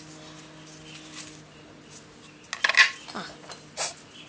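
Small metal engine parts clinking and knocking as they are handled and set down. The loudest cluster of clicks comes about three seconds in, with single clicks near four seconds and again at the end.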